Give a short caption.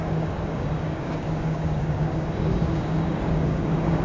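Distant Airbus A330-300 jet engines on approach: a steady low drone with a hum, slowly growing louder.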